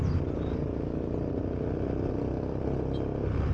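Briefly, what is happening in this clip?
Honda Beat scooter's single-cylinder engine running steadily while riding, heard with wind and road noise on a neck-mounted action camera.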